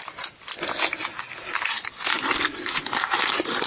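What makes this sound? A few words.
wax paper wrapper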